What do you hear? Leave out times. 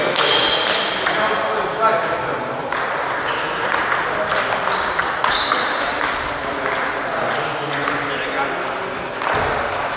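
Table tennis balls clicking sharply off bats and tables in quick, irregular rallies on several tables at once, with a murmur of voices underneath.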